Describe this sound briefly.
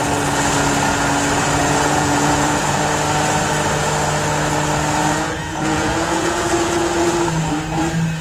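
Opel Omega's engine held at high revs in a burnout, rear tyres spinning and smoking.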